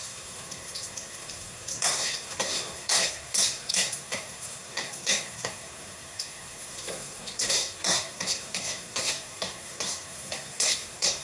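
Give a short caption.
Metal spatula scraping and clinking against a wok as garlic is stir-fried in sizzling oil.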